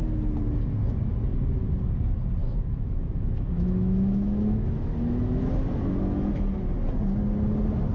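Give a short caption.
Mercedes SLK 280 (R171) naturally aspirated V6 accelerating.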